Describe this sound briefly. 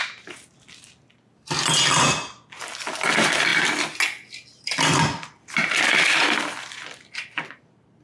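Ice cubes clinking into a glass mug.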